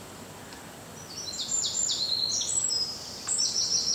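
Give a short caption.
A songbird singing loud, high-pitched phrases of rapid trilled notes in three bouts.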